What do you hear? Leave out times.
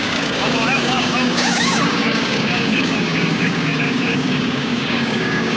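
A field of NASCAR stock cars' V8 engines running steadily at reduced pace under a caution flag, a continuous engine drone with no single car standing out.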